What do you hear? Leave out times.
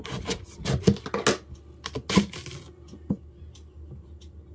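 A whole watermelon being cut and pulled apart by hand.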